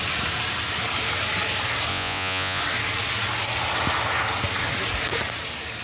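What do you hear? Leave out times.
Food sizzling as it fries in hot oil in a pan, a steady hiss.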